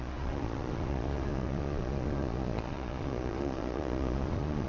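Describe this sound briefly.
Steady machinery drone of a ship's engine room with the auxiliary machinery running, heaviest in the low range.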